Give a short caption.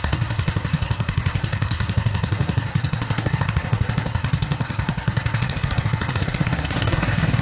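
212cc single-cylinder four-stroke engine on a mini bike running at a steady idle.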